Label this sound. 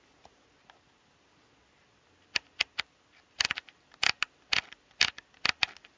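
tapping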